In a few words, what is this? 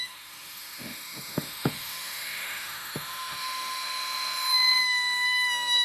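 orbital sander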